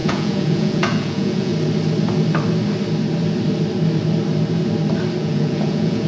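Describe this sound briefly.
Wooden spoon stirring chicken and vegetables in a pot, with a few sharp knocks of the spoon against the pot, over a steady low hum.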